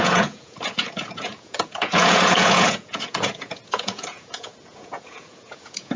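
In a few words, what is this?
sewing machine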